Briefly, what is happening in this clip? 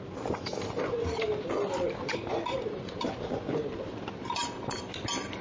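Metal chopsticks clicking and scraping against stainless steel cold-noodle bowls during a meal, in scattered light clinks.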